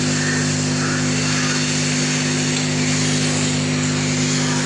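Steady low hum with a faint even hiss underneath, unchanging throughout; the batter being poured and spread makes no distinct sound.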